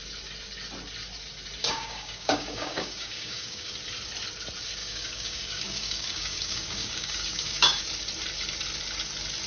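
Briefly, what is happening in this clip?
Indian halibut shallow-frying in hot oil in an aluminium kadai: a steady sizzle that slowly grows louder, with a few sharp clicks.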